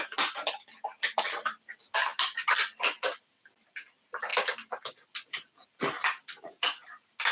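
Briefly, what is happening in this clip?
Small hard-plastic doll accessories and their wrapping being handled by hand: irregular crinkling, rustling and light clicking in short bursts, with brief pauses between them.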